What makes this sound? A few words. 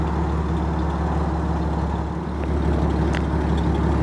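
truck engine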